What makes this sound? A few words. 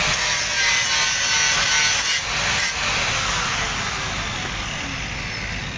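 angle grinder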